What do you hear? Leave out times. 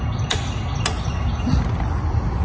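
Torque wrench clicking as cylinder head bolts are tightened in sequence: scattered single sharp clicks.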